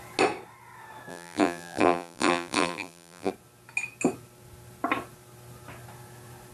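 About ten hammer blows on a steel tube used as a drift on a bicycle hub, driving the hub's cartridge bearing. They come at an uneven pace, each a sharp metallic strike with a short ring, the hardest in a quick run near the middle, and stop about five seconds in.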